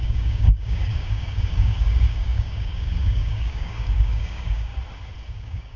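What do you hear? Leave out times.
Whitewater rushing and splashing against an inflatable raft as it runs a rapid, with a heavy low buffeting of water and wind on the microphone.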